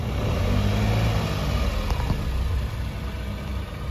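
Tata Nexon SUV's engine running low and steady as the car creeps over the crest of a dirt slope, easing slightly after the first second or so, with a faint click about two seconds in.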